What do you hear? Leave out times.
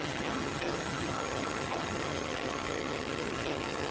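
Ichibata Electric Railway 3000 series electric train (ex-Nankai 21000 series) running past along the platform, its wheels clicking over rail joints over a low rumble.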